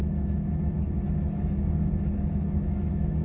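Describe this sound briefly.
Steady low drone of a bus's engine and tyres, heard from inside the cabin while cruising on a motorway.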